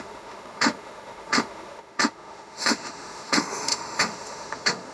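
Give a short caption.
Chinese diesel heater (iMars CH-S1, 12 V) running.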